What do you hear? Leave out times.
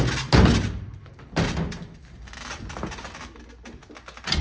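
Screwdriver work on the dryer's power-cord terminal block and its sheet-metal cover plate: scattered clicks, scrapes and knocks of metal.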